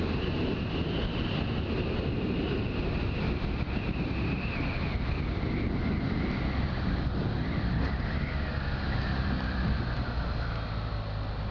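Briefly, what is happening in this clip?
BMW F800GS motorcycle's parallel-twin engine ticking over.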